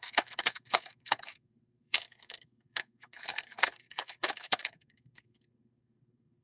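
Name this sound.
Lego mechanism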